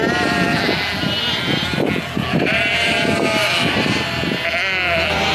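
Several sheep bleating, long held calls that overlap, with short clicks between them.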